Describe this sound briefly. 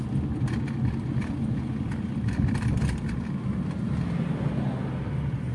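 Fiat Egea driving at moderate speed, heard from inside the cabin: a steady low rumble of engine and tyre noise.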